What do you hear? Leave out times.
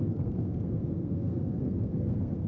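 Airbus A320-200 taxiing, heard inside the cabin: the engines run at taxi power as a steady, loud low rumble.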